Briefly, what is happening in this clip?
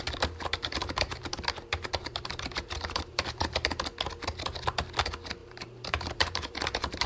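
Typing on a Roccat Magma Mini 60% keyboard with membrane switches: a quick, dense patter of soft, quiet key presses, broken by a few brief pauses.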